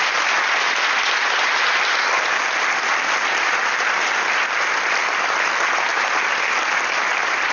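A large seated theatre audience applauding, steady clapping throughout that fades out near the end.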